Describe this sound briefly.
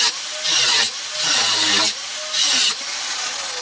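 Hand-held electric power tool working metal in repeated passes, played back fast-forwarded.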